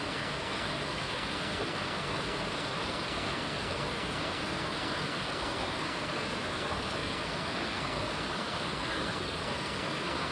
essen, kettwiger street, fountain - essen, dom, fountain
Am Essener Dom. Der Klang des Brunnens zum zweiten Mal aufgenommen an einem warmen Frühsommertag.
An second recording of the fountain near the dom.
Projekt - Stadtklang//: Hörorte - topographic field recordings and social ambiences
Essen, Germany, 11 April 2014, 14:30